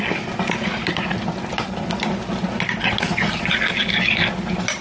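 A metal spoon stirring a thick, creamy mixture in a glass bowl, clinking and scraping against the glass in irregular clicks, over a steady low hum.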